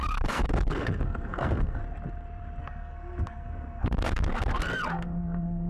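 Car crashing into the back of a bus on a snowy road: a sudden loud impact and the crunch of the windshield glass breaking under half a second in, then a second loud crash about three and a half seconds in.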